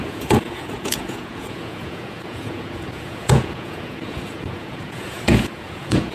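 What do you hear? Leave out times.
Seven sharp, irregular taps and knocks as clay slabs are handled and set into a round clay ashtray form on a cutting mat, over a faint steady hiss.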